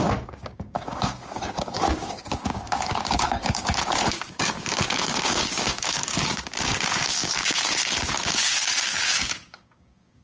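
A cardboard blind box being handled, with a few sharp clicks and taps. Then a metallic foil pouch is torn open and crinkled, loud and crackly for about six seconds, stopping abruptly about nine seconds in. One small click follows near the end.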